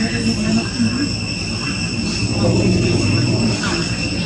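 Steady insect chorus: a few thin, high-pitched tones held without a break throughout.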